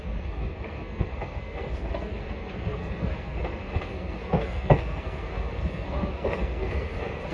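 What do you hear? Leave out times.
Indian Railways passenger train coach running, heard from its open doorway: a steady rumble of wheels on rail with irregular sharp clacks over the rail joints.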